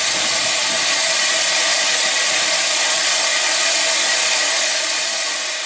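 Steam locomotive No. 564, a 1912 Great Eastern engine, hissing steam steadily while standing at the platform, easing slightly near the end.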